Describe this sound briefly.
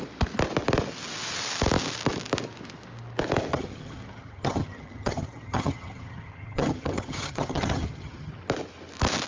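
Fireworks going off in quick, irregular succession: many sharp bangs of aerial bursts, with stretches of dense crackling from crackling stars.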